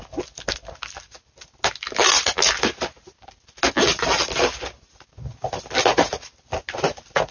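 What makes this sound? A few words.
plastic wrap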